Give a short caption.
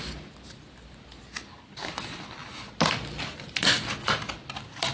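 Die-cut paper sticker pieces being pushed out of a card sheet and peeled, with scattered sharp paper snaps and clicks between stretches of soft rustling as the sheet and pieces are handled.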